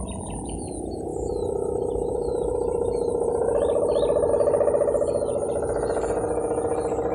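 Sendaren kite hummer of the 'mesin brujul' style droning in the wind on a flying winged kite: a steady, wavering hum that swells louder after a second or so. Faint bird chirps sound above it.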